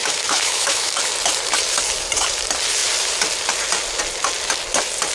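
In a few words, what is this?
stir-frying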